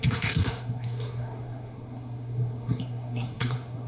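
Computer keyboard keys and clicks: a quick cluster of about half a dozen keystrokes near the start, then a few scattered single clicks. A steady low hum runs underneath.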